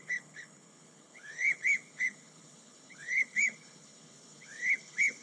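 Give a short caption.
Polk Pattern Calls 5-in-1 duck whistle blown as a wigeon call: four short series of clear whistled notes, each series of two to a few notes that swoop up and drop off, starting high and dropping low in the manner of a drake wigeon's whistle.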